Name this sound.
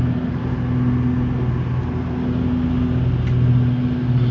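motor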